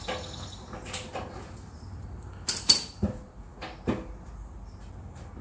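Metal hand tools clinking and knocking against car-bumper fasteners, with one loud, sharp clank about two and a half seconds in, as a wrench is set down on the concrete floor, and a couple of duller knocks just after.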